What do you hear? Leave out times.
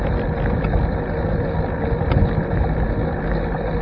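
Bicycle riding noise picked up by a handlebar-mounted camera: steady tyre and road noise on city pavement, with a steady whine underneath.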